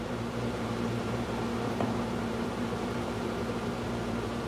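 Steady low hum with an even rush of air from a running electric fan unit, with a faint click about two seconds in.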